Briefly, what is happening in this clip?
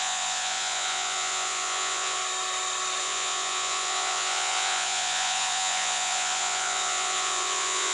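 Align T-Rex 550E electric RC helicopter in flight.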